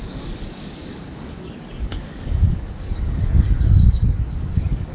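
Birds chirping in short rising and falling notes through the second half, over low rumbling gusts of wind on the microphone that swell from about halfway through and are the loudest sound.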